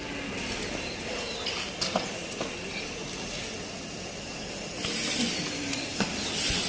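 Steady hiss of outdoor background noise with a few light clicks and taps. About four and a half seconds in, the hiss grows louder and brighter.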